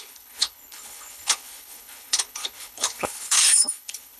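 Sharp metallic clicks and clinks of a tool on the locking nut above the jacking screw under a Myford ML7 lathe bed, with a longer scraping clatter about three and a half seconds in. The nut is being loosened so the jacking screw can be turned to take the twist out of the bed.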